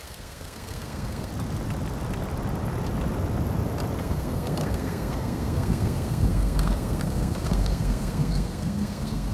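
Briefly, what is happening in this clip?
Wind buffeting the microphone of a camera on a moving mountain bike, a low rumble with scattered light ticks and rattles.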